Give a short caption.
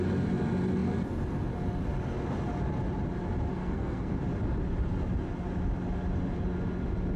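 Gornergrat rack railway's electric train running, heard from inside the passenger car: a steady motor hum with several held tones over the rumble of the running gear on the track.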